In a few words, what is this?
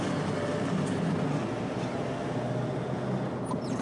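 vehicle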